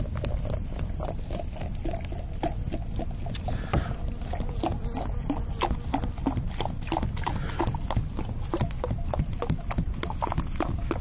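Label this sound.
campfire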